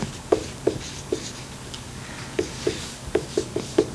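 Dry-erase marker squeaking faintly on a whiteboard in quick short strokes as a word is written, with a pause of about a second midway.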